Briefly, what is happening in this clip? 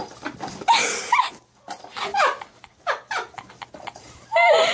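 A small pet making several short, wavering, whining calls.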